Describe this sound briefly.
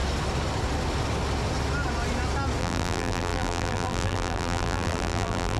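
Massey Ferguson 86 combine harvester running steadily under load while harvesting, heard from inside its cab: a constant loud, deep engine and machinery drone that never changes over the whole stretch.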